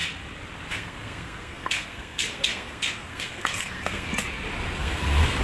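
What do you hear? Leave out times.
Irregular light clicks and clinks of small hard objects being handled, a dozen or so spread unevenly.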